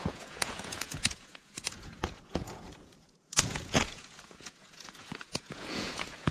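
Footsteps crunching through fresh wet snow, with twigs crackling and brush rustling on clothing. The steps stop briefly a little past the middle, then start again with a sharp crack.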